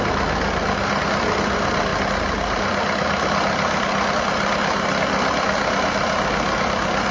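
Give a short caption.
Engine-driven portable band sawmill running steadily, its band blade cutting through a large log.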